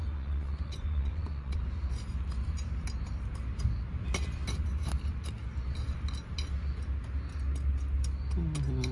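Small hand hoe scraping and chopping at dry, stony soil, with loose gravel clicking and clinking irregularly as the soil is worked around a seedling. A steady low rumble runs underneath.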